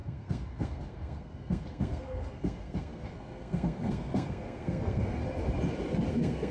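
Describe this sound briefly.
West Midlands Railway Class 730 electric multiple unit arriving along the platform. Its wheels click over rail joints in an uneven run of thumps above a rolling rumble, with a steady high whine.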